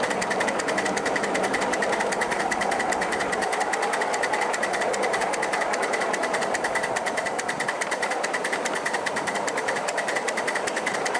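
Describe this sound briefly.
A 1-inch-scale live steam 0-4-0 switcher running along the track: a steady, rapid mechanical clatter of its exhaust beats and wheels on the rails.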